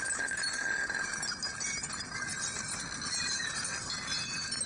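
A broken slab of glass sliding and scraping across asphalt, with small glass fragments clinking and tinkling around it. A few louder clinks come near the end.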